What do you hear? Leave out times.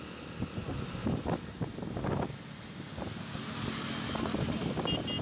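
Running noise of a moving road vehicle, heard from on board, rising and falling in uneven surges.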